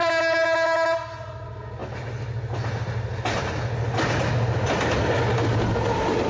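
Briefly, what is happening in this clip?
Diesel locomotive running as it approaches, its engine hum growing louder.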